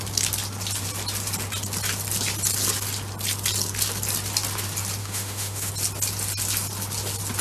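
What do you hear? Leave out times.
Garden hose spraying water onto shrubs and plants: a steady hiss with a fine crackling patter of water on leaves.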